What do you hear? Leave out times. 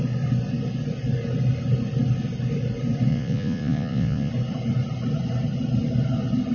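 Interlock circular knitting machine running: a steady, dense mechanical whir with a hiss over it, unbroken throughout.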